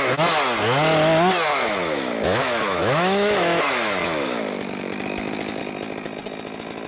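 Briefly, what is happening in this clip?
Chainsaw limbing a felled Douglas fir.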